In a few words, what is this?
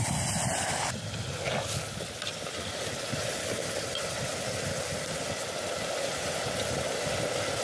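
frying food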